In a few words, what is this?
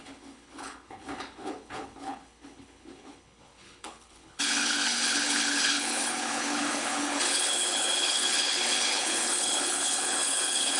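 band saw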